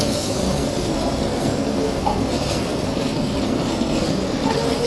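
Steady whir of a kitchen exhaust hood fan running over a gas stove, an even noise with a low hum under it.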